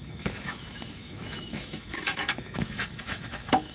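Scattered sharp clicks and light metallic rattles of a key and a quick-release lock being worked as a saddlebag is locked onto its bracket, with a quick cluster of clicks a little past two seconds in.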